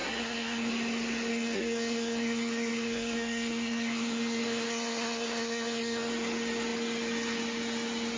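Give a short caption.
Roborock S5 robot vacuum running its spot-clean cycle.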